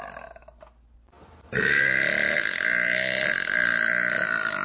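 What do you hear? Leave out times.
A young woman's loud, drawn-out burps.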